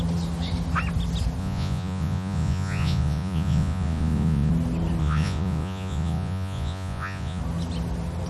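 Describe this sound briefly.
Mallard ducklings peeping.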